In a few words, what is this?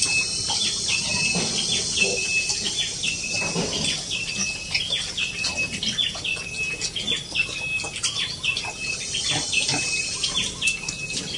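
bird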